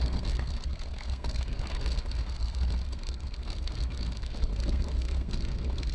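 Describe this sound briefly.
Mountain bike riding along a gravel and dirt track, tyres crunching over the surface with small knocks and rattles from the bumps, under a heavy wind rumble on the microphone.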